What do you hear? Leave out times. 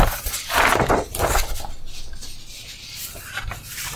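A sheet of printer paper being handled and folded on a cutting mat: rustling and crackling as it is picked up and straightened.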